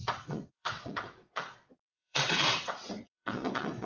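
Writing on a board: a run of short strokes with brief breaks between them.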